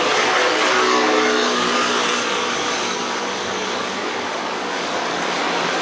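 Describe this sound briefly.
Steady city road traffic noise beside a tram line.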